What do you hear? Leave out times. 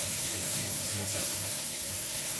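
Gravity-feed paint spray gun hissing steadily as it sprays base coat, with small swells as the strokes change.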